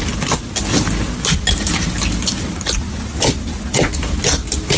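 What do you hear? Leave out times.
Slime being stretched, folded and kneaded by hand.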